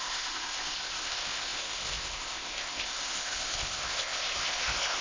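Small stream running: a steady rush of flowing water, with a brief low rumble near the end.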